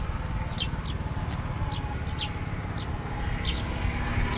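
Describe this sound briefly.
Small birds chirping.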